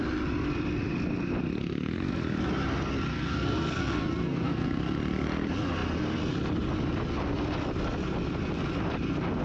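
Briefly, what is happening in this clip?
Off-road motorcycle engine running steadily, its pitch rising and falling with the throttle.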